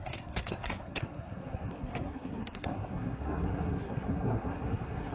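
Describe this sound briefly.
Bicycle rattling over bumpy dry-grass ground.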